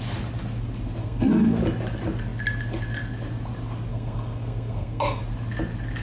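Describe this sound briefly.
Dishes and cutlery knocking together at a meal: three separate clinks, the last the loudest, two of them leaving a brief ringing note.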